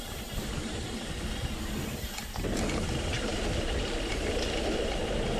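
Mountain bike rolling down a dirt trail: tyres on loose dirt, the bike rattling, and wind rushing over the camera microphone. It grows louder about two and a half seconds in as the bike speeds up.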